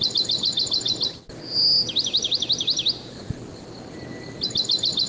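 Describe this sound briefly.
Looped birdsong background track: a single bright chirp followed at once by a fast trill.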